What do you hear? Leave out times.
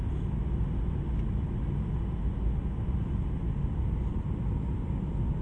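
Steady cabin noise of a Boeing 737-900ER on its landing approach, heard inside the cabin beside the wing: CFM56-7B engine and airflow noise, mostly a deep unbroken rumble with a faint, thin, steady whine above it.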